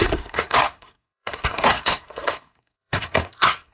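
Scissors crunching through a hard clear plastic clamshell pack, in three bursts of sharp snips and cracks about a second apart.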